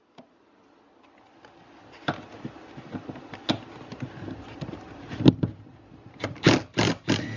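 Cordless impact gun running on a 12 mm seat-mounting bolt, driving it out, with several sharp clacks along the way before it stops suddenly.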